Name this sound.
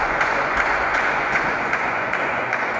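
table-tennis ball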